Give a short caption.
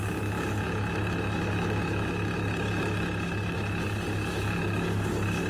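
Wood lathe running with a steady hum and a high whine, while a narrow turning chisel held on the tool rest cuts the spinning wood in several short passes, each a brief hissing scrape.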